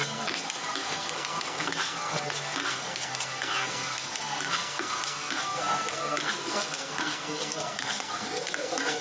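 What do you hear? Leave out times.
Monjayaki batter and chopped cabbage sizzling on a hot teppan griddle while metal spatulas chop and scrape through it, with frequent sharp clicks of the blades against the plate.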